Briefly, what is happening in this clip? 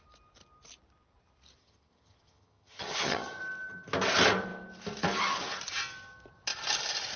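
Pea gravel being shovelled and spread with a metal shovel.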